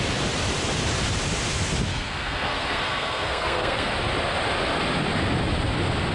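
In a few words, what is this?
waterfall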